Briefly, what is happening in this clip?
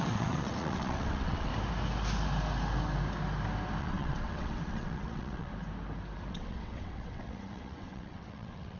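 TransPennine Express Class 185 diesel multiple unit running into the station along the platform. Its diesel engine drone and wheel-on-rail rumble grow louder as the train passes close.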